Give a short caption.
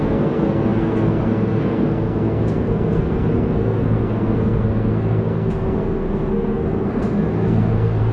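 Loud, steady machinery hum inside a container ship's steel cargo hold, where refrigerated container units are running.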